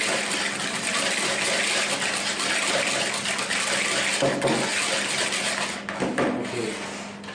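A hand whisk beating egg yolks and sugar in a bowl: a steady, dense swishing and scraping, with a couple of knocks in the second half, easing off near the end.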